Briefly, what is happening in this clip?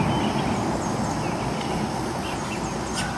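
Low, rushing outdoor noise like wind on the microphone that swells and fades.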